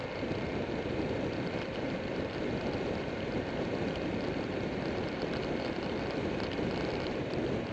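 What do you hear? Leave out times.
Steady rush of wind and road noise from a Buell 1125R motorcycle riding at an even speed, holding level throughout.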